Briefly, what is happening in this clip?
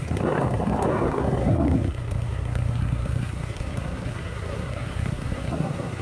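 Motorcycle engine running steadily on the move, with a steady low rumble of wind on the microphone.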